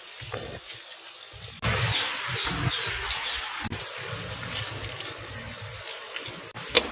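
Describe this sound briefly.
Food sizzling in a black clay cooking pot as handfuls of cut vegetables go in: a steady hiss that cuts off and starts again abruptly a few times.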